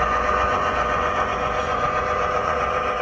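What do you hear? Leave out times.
HO scale model diesel locomotive running along the track with a steady mechanical hum from its motor and running gear. The hum fades slowly as it moves away.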